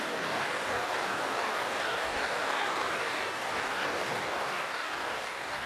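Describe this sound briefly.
Audience applauding steadily.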